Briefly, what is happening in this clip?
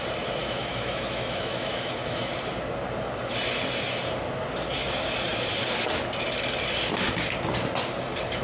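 Verde Radia BMX bike being ridden and thrown around in flatland tricks: tyres rolling with a steady hiss, and a handful of sharp knocks of the tyres hitting the floor.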